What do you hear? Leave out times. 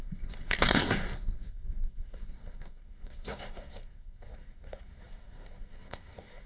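Packing tape being ripped off a cardboard parcel and the box flap torn open.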